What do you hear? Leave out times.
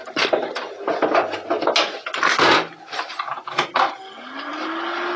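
Clicks and knocks of hands handling parts inside an open desktop PC case.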